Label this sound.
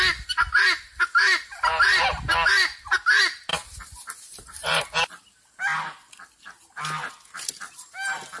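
goose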